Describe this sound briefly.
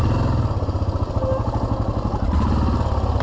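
Yamaha XT 600's single-cylinder four-stroke engine running as the bike is ridden over a rough forest trail.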